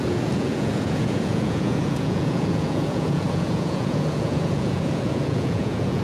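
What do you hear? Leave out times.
Steady outdoor background noise, an even rushing hiss.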